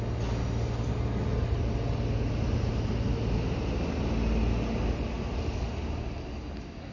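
A motor vehicle engine running with a steady low hum, louder in the middle and fading near the end.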